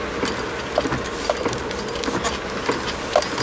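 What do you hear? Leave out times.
Car interior while driving in the rain: a steady low rumble of engine and wet road, with scattered sharp ticks of raindrops striking the windshield and roof.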